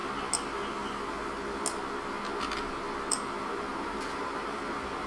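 A few sharp computer mouse clicks, roughly a second apart, over a steady low hiss of room noise.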